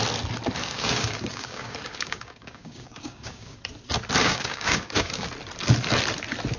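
Clear plastic protective bag crinkling as it is handled and pulled back by hand, with a quieter stretch about halfway through and louder crinkling after it.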